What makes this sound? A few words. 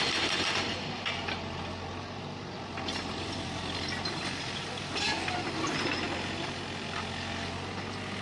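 hydraulic breaker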